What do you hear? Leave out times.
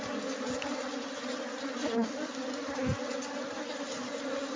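A swarm of dwarf honeybees buzzing steadily over their cut-open comb.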